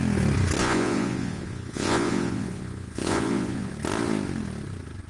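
Freshly bored-up 200cc Kawasaki KLX single-cylinder four-stroke engine, breathing through an aftermarket Purbalingga exhaust, revved in sharp throttle blips: about five in quick succession, the revs falling back after each. Near the end the revs drop back toward idle.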